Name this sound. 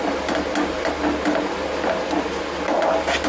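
spatula on pan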